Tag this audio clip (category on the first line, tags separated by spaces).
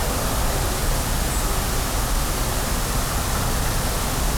Soundscapes > Nature
Dendrophone sound-installation natural-soundscape phenological-recording nature weather-data raspberry-pi data-to-sound alice-holt-forest